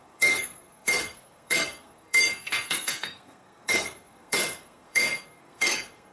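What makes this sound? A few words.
hammer on anvil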